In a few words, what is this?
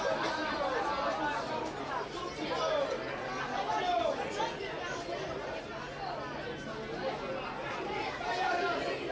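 crowd voices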